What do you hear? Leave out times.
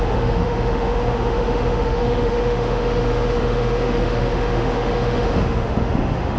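Rheem heat pump outdoor unit running steadily.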